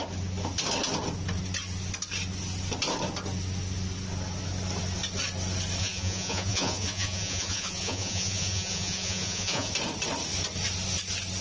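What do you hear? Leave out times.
Chowmein noodles and vegetables stir-fried in a large wok, sizzling, while a long metal spatula scrapes and clanks against the pan over and over. A steady low hum runs underneath.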